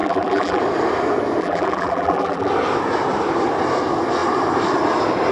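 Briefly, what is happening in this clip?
Airbus A320-200 airliner on final approach with its landing gear down, its jet engines running at approach power.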